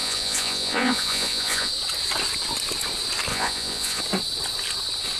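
Steady high-pitched drone of insects in the surrounding brush, with scattered small clicks and a brief murmured voice about a second in.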